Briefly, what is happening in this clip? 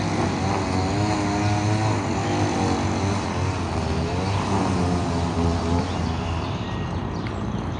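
An engine drone with a wavering pitch.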